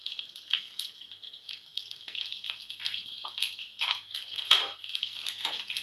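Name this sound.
frying oil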